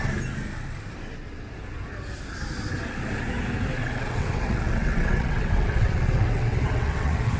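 Car engines running close by on a busy street, a low rumble of passing and idling traffic that grows louder in the second half.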